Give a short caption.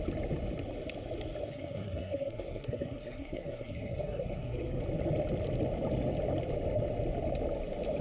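Heavy rain pelting the sea surface, heard from just below it as a dense, muffled crackling rush that grows louder during the ascent.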